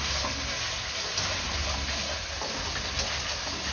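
Green curry paste frying in coconut cream in a non-stick wok: a steady sizzle, with a slotted turner stirring and scraping through it.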